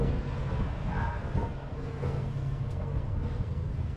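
Boat's outboard motor running at a steady pitch under way, with wind buffeting the microphone.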